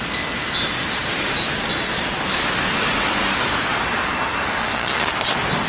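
Steady road traffic noise from passing vehicles, with two brief clicks about five seconds in.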